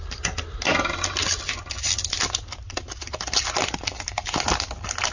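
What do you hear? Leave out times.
Hands tearing open the foil-lined wrapper of a hockey trading-card pack and crinkling it: a quick, irregular run of crackles and rips.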